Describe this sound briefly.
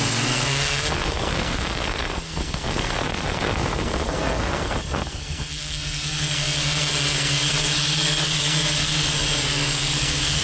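Quadcopter drone's motors and propellers running with a steady, pitched hum, picked up by the drone-mounted camera. Gusts of wind noise rush over it a few times.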